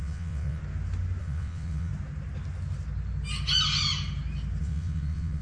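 A rooster crows once, a short wavering call about three and a half seconds in, over a steady low rumble.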